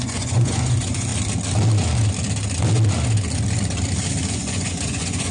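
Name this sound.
car engine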